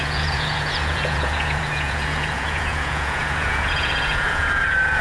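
Motor of a radio-controlled float plane on its landing approach with flaps down, faint and distant; its whine falls gently in pitch near the end as the throttle is brought back for the flare. A steady low hum runs underneath.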